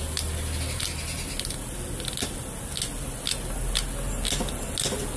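Irregular light, sharp clicks and ticks, about a dozen, from a small circuit board and its wires being handled and worked on.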